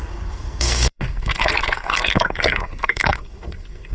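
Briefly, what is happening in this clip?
Three short rising whines from a dog.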